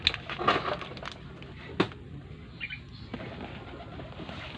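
Pigeon cooing in the background, with a few sharp clicks and knocks from hand work on a motorcycle cylinder head; the loudest knocks come just after the start and about two seconds in.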